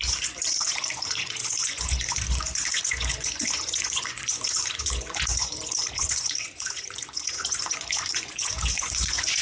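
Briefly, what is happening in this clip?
Tabletop bamboo fountain running: water trickling from several bamboo spouts and splashing into a pebble-filled basin, a steady splashing hiss with frequent irregular dull thumps.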